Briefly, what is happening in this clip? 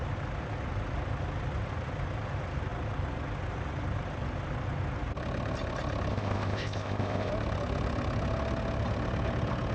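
Tractor engine running steadily at a low rumble.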